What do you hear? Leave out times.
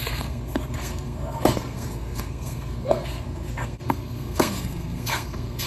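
Tennis rally on a clay court.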